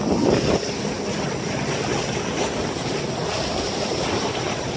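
Wind buffeting the microphone over the steady rush of sea water along the hulls of a sailing catamaran under way, with a brief louder surge about half a second in.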